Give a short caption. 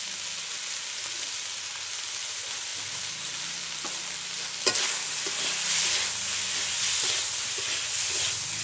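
Pork curry frying in a metal wok, sizzling steadily, while a metal spatula stirs the meat and scrapes and clicks against the pan.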